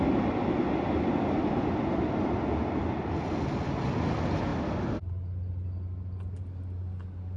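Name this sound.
roller coaster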